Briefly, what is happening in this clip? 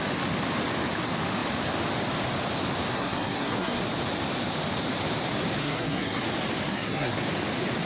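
Rushing white water of a shallow rocky stream cascading over stone steps: a steady, unbroken roar of water.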